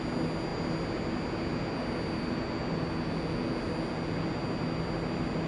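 Steady interior noise of a BART Bombardier car standing at the platform: the even rush of the ventilation with a low electrical hum and a faint, high, steady whine.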